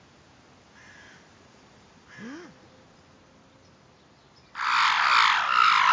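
A flock of large birds cawing and squawking together, many harsh calls overlapping, starting suddenly about five seconds in.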